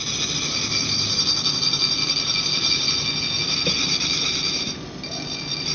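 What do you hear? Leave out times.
Metal chak-pur sand funnels being rasped, making a steady high-pitched buzz.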